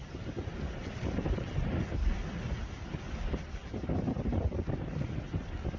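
Hurricane-force wind with driving rain, loud and rushing, the gusts buffeting the microphone in uneven low rumbles. The sound breaks off for an instant near the end.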